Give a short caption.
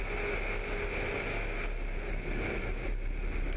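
Street stock dirt-track race car's engine running hard at racing speed, heard from inside the car: loud and steady, with no let-up.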